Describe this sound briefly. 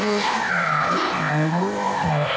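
Rally cars driven hard through corners one after another: engines revving high, their pitch dropping and climbing again over and over with lifts and gear changes, with tyre squeal at times.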